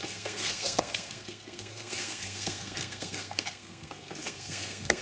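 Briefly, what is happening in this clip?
Cardboard boxes being handled: a foam-padded inner box is slid out of its cardboard shipping carton.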